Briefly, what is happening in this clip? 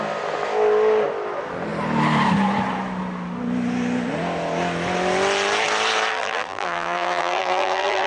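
A race car's engine accelerating hard, its pitch climbing and dropping back at each gear change.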